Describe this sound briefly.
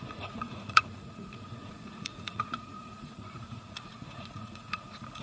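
Mountain bike rolling over a dirt forest trail: tyre rumble with sharp clicks and rattles as the bike jolts over bumps.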